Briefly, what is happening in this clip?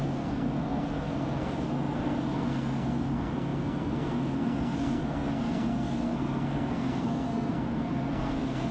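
Motorboat engines running steadily at cruising speed, a loud even drone, with rushing wind and water from the hull under way.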